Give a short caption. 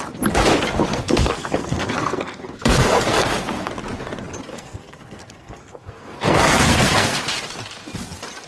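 A horse whinnying in distress, mixed with the crashing and splintering of a wooden cart.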